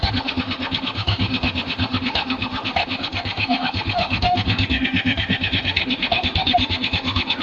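Concrete mixer engine running steadily, with a fast, even mechanical chugging.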